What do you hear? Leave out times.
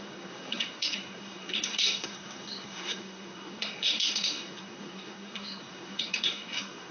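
Irregular clicks and rattles of small hardware as a rubber foot is bolted by hand to the underside of a small air compressor tank, over a steady low hum.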